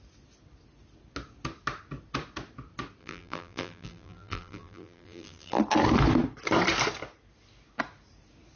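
A run of light sharp taps, two or three a second, as stretched pizza dough in a metal pan is pricked with a fork. Then a louder rustling noise for under two seconds, and one last tap.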